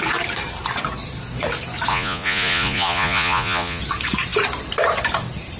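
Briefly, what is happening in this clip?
Water splashing and trickling into a plastic basin of water from a plastic dipper, in irregular drips and small splashes, as the pump's hose end is held underwater while the pump is primed.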